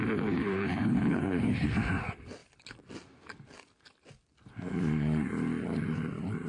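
Close-miked chewing and crunching of potato chips, in two loud stretches with a gap of scattered small clicks between them about halfway through. A low hum with a wavering pitch runs under the chewing.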